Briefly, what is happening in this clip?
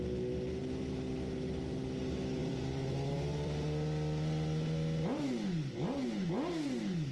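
2023 Suzuki GSX-R1000R's inline-four engine, with a full M4 Street Slayer titanium exhaust, revved on a stand for a sound check.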